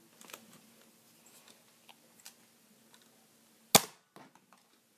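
A Nerf Elite Triad blaster firing, one sharp snap about four seconds in, with a few faint handling clicks before and after it.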